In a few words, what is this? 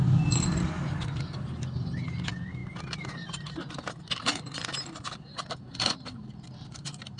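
plastic parts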